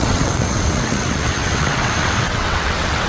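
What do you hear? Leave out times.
Wind buffeting the microphone, a steady low rushing noise.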